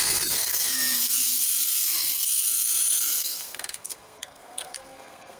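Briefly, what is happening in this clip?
A woodworking combination jointer-planer running as a board is fed across it.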